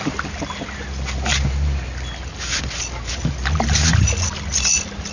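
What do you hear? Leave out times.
Hooked redfish thrashing and splashing at the water's surface, with sloshing water between the splashes.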